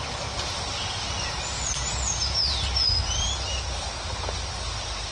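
A single sharp snip of bonsai scissors cutting a twig. About two seconds later a small bird gives a quick run of high, sweeping chirps, all faint against a quiet outdoor background.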